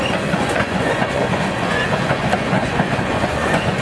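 Empty coal hopper cars of a unit freight train rolling past: steady wheel-on-rail noise with irregular clicks and clacks from the wheels.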